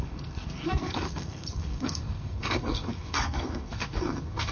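Water squirted from plastic squeeze bottles in short spurts, splashing onto brick paving, several times at irregular intervals.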